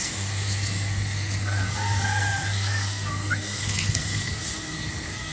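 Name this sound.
rooster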